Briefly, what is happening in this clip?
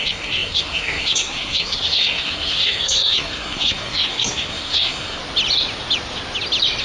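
American robin nestlings begging for food: a continuous chorus of rapid, short, high-pitched peeps from several chicks gaping in the nest.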